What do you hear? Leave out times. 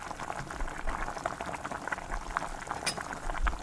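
Curry broth boiling in a frying pan, bubbling steadily, with frequent low knocks and an occasional sharp click.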